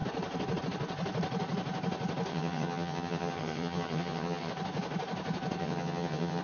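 CNY portable computerized embroidery machine stitching a design: a rapid, even clatter of needle strokes over the hum of its motor, as the hoop carriage steps the fabric along. It is test-stitching after a service in which its motor was replaced.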